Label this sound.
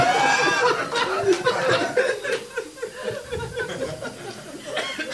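audience laughter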